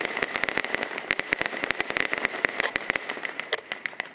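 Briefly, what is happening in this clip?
Fireworks going off.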